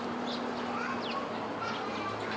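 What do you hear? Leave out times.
Eastern spot-billed ducklings peeping: many short, high peeps scattered through, over steady background noise.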